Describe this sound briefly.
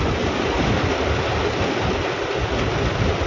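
Heavy rain pounding on the car's roof and windscreen, heard from inside the cabin, over the steady rumble of the vehicle driving on a rough road.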